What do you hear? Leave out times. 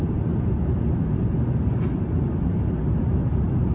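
Steady low roar of jet airliner cabin noise in flight, with a few faint clicks.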